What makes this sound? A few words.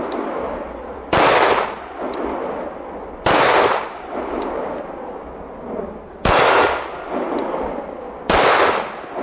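pistol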